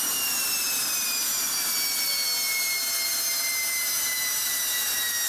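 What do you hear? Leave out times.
General Electric F110-GE-100 turbofan running on a test stand, a loud roar with a high whine that falls in pitch, holds steady.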